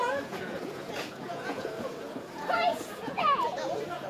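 Young children's voices: a few short, high-pitched calls and exclamations, with indistinct chatter around them.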